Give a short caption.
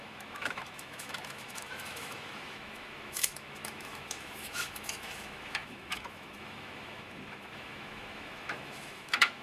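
Scattered light clicks and taps of an aluminium oil cooler and a plastic kidney grille handled against the car's front panel, over a steady background hiss.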